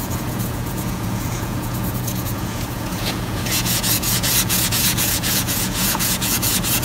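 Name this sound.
rubbing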